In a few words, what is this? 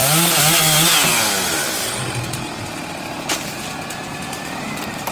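chainsaw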